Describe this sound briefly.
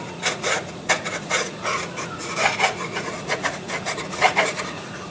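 Irregular scraping, rubbing and clicking of laser-cut balsa fuselage parts being handled and pinched together by hand, over a faint steady hum.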